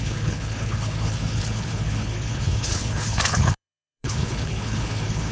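Steady outdoor background noise with a low, even hum. A short crackling rustle comes just before a half-second dropout to total silence about three and a half seconds in.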